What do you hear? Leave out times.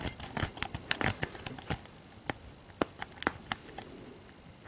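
Lock picking on an ERA discus padlock's four-pin core.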